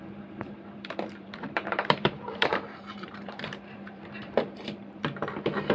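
Irregular clicking and tapping of multimeter probes and hands on an inverter's circuit board while its MOSFETs are tested, in two flurries: one from about a second in and another near the end. A steady low hum runs beneath.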